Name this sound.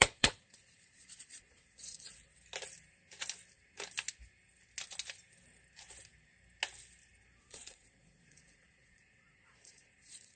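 shaker jar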